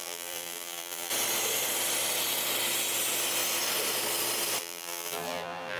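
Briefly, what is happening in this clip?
OREE fiber laser cutting head hissing with its assist gas while cutting countersunk holes in thick steel plate.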